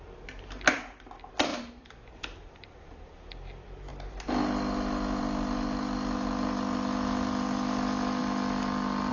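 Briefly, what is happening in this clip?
A few separate clicks and knocks as a Nescafé Dolce Gusto capsule coffee machine is handled and a mug set under the spout.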